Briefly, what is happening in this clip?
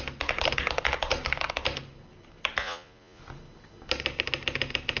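Typing on an IQUNIX OG80 Dark Side mechanical keyboard with TTC Speed Silver linear switches. It is modded with foam, tape and gasket cushions under the stabilizers to reduce rattle, which lessened but did not fully remove it. Fast runs of keystrokes come with a few short pauses.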